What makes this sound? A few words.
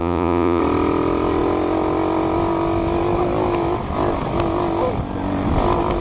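vehicle engine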